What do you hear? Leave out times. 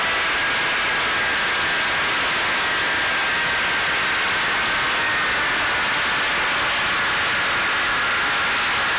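Electric pusher motor and propeller of a Caipirinha 2 flying wing in cruise, heard from its onboard camera: a steady high whine under heavy wind rush.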